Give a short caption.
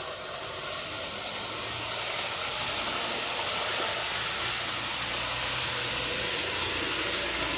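N-gauge model train, a TOMIX JR 485 series 3000, running on plastic track: a steady whir from its motor and wheels, with a hiss and light clicking over the rail joints.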